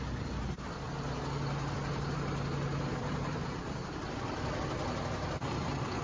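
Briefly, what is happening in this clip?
Diesel engine of a crane lorry running steadily at idle, heard from underneath the vehicle. It is running again after its clogged fuel filter was cleaned, reseated and primed.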